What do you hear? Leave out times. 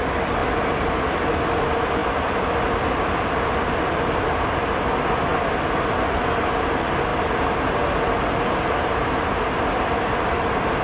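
Steady cabin noise of an airliner in cruise flight: an even rush of engine and airflow noise with a faint steady hum underneath.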